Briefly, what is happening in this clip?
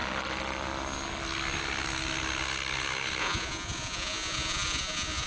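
MSH Protos Max V2 radio-controlled helicopter in flight: a steady whine from the motor and drive under the whoosh of the rotor blades.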